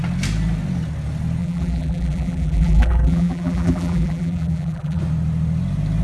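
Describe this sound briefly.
Jeep rock crawler's engine revving up and falling back over and over under load as it climbs over boulders, with a few sharp knocks along the way.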